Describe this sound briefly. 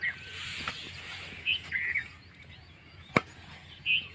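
Many short bird chirps and calls, with scattered sharp clicks and taps.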